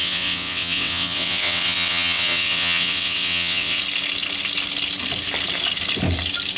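Masala-coated fish pieces sizzling steadily as they shallow-fry in oil, with a spatula scraping the pan and turning a piece over.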